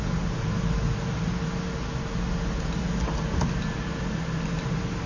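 Steady low hum of background noise with a faint constant tone above it, and a faint click or two about three and a half seconds in.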